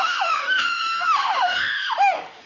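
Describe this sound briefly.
Several monkeys shrieking over one another in a fight.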